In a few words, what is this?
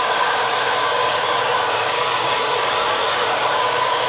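blow torch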